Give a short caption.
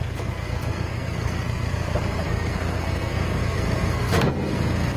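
Kubota M1-85 tractor's diesel engine running, driving its PTO rotary tiller so that the blades turn. The engine grows slowly louder.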